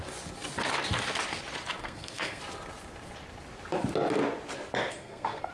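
Box cutter blade slicing through a paper template and the paper rustling as the cut-out piece is pulled free, in several short bursts.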